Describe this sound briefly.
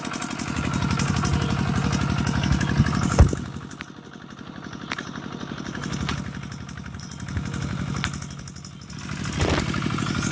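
Kubota two-wheel walking tractor's single-cylinder diesel engine chugging while it pulls a plough through wet paddy soil.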